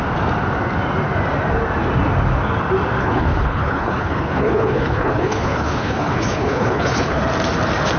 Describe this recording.
You will hear: dogs, people walking, people talking, various types of vehicles, car, motorcycles, light wind, dog, ambulance siren, reverb of park.